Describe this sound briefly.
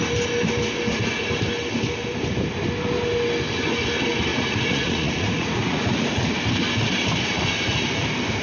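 Trenitalia Intercity passenger coaches rolling past at close range: a steady rumble of wheels on rail with irregular clattering knocks.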